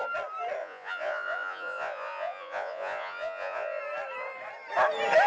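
A pack of huskies on a gangline howling, yipping and barking all at once, many voices overlapping and growing clearly louder about four and a half seconds in. It is the excited clamour of sled dogs being readied for a run.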